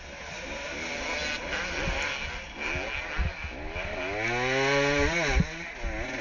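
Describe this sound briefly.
Dirt bike engine heard close up from the rider's camera, revved up and down over a rough woods trail.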